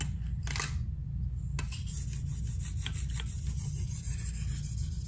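A sharp click about half a second in, then a run of light, quick scraping strokes as a 1500-grit diamond hone in a KME guided sharpener is drawn along an AUS-10 steel knife edge.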